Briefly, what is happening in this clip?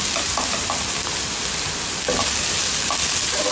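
Chopped onions frying faintly in a granite-coated nonstick wok, a steady sizzle under light scraping taps of a wooden spatula stirring them.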